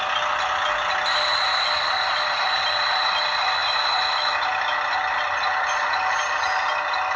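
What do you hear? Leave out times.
Recorded diesel-railcar running sound from the DCC sound decoder of an HO-scale Kiha 40 model, playing through its small onboard speaker as the model pulls into the platform and stops.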